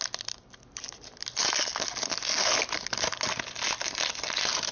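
Foil wrapper of a trading-card pack being torn open and crinkled as the cards are pulled out. The crackling is sparse at first and grows dense from about one and a half seconds in until near the end.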